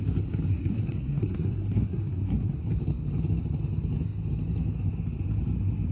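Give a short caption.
1969 Corvette 427 big-block V8 idling steadily, loud and even, with no revving.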